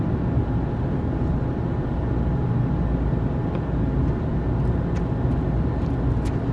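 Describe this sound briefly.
Steady low outdoor rumble with no words, of the kind heard from traffic and machinery around an open rooftop parking deck.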